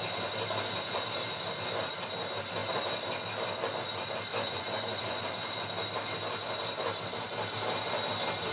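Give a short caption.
Metal lathe turning a large grooved belt pulley, the tool bit cutting the spinning metal: a loud, even, rattling grind with a steady high-pitched whine over it.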